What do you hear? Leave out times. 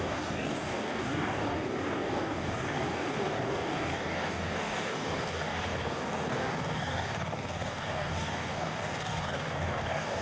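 Jet roar from a Eurofighter Typhoon's twin EJ200 turbofans, swelling and fading as the fighter passes overhead and climbs away. Under it runs the steady drone of an NH90 helicopter's engines, started up close by.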